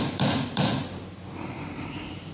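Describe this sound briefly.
Metal spoon knocking against a small steel bowl while sugar is spooned into the chopper jar.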